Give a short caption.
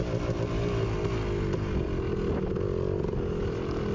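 Honda TRX250R's two-stroke single-cylinder engine running hard on a dirt trail, its pitch rising and falling as the throttle is worked on and off.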